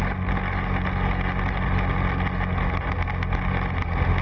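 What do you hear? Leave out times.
Quad bike engine running steadily while riding over a grassy track.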